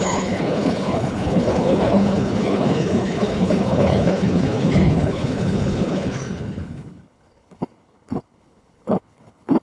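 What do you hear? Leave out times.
Rhaetian Railway electric train with panoramic carriages passing close by on a tight curve, wheels squealing in several steady high tones over the rumble and clatter of the running gear.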